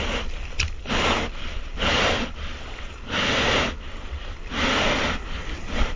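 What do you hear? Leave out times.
Seawater splashing and sloshing over a bodyboard-mounted action camera as the rider paddles through whitewater.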